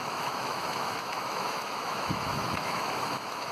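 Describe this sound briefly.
Heavy rain pouring steadily, an even hiss of rain on wet ground and standing water.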